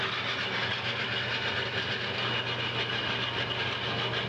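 Wood lathe's electric motor running steadily, just switched on: a steady low hum with a faint high whine over it.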